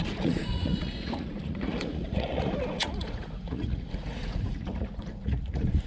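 Wind buffeting the microphone and water lapping against a small aluminium jon boat's hull, with a few sharp clicks from a baitcasting reel being handled.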